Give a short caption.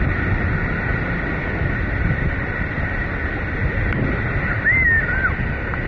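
Steady rush of the Krimml Waterfalls, with wind buffeting the microphone in the spray.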